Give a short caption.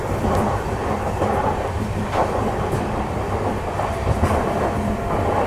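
Indian Railways sleeper-class coach running at speed, heard from its open doorway: a steady rumble of wheels on the rails with a few faint clicks over rail joints.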